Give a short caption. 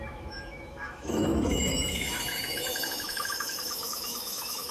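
Dolby Atmos demonstration trailer soundtrack playing through a 7.2.4 home theater's speakers and heard in the room.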